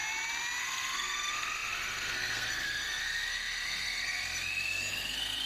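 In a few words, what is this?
RC helicopter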